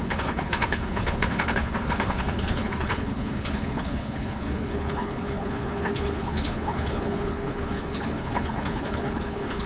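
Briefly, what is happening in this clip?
MAN NÜ283 city bus heard from inside while driving: the diesel engine runs steadily while the body and fittings rattle quite a lot.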